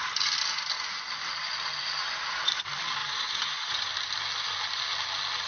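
Small motor and plastic gears of a toy train and crane loader set whirring steadily, with a brief break about two and a half seconds in.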